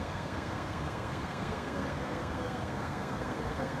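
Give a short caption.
Steady hum and rumble of a busy shinkansen platform beside a standing E7 series train, with indistinct voices of people mixed in.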